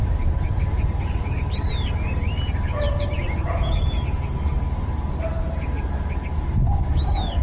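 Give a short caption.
Bulbul singing.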